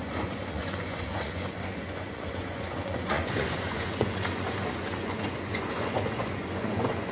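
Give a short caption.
Distant heavy construction machinery: excavators' diesel engines running steadily.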